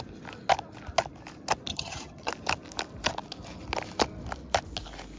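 White slime being poked and pressed with the fingertips, giving sharp clicking pops as air pockets burst, about two a second.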